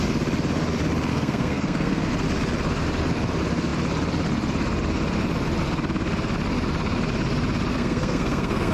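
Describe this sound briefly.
Aircraft turbine engines running on deck: a loud, constant noise with a steady low hum that does not rise or fall.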